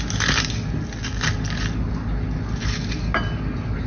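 Metal garlic press crushing garlic cloves into a bowl: a few short squeezing bursts in the first two seconds, then a sharp click a little past three seconds.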